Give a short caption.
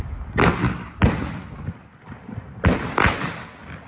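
A 21-shot consumer firework cake firing, its shells launching and bursting overhead.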